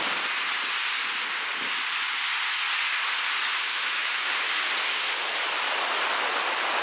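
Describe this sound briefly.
Lake surf breaking and washing up on a sandy beach in a strong wind.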